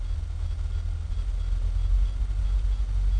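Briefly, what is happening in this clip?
A heavy machine, which the recordist takes for a bulldozer, rumbling low and steady, slowly growing louder.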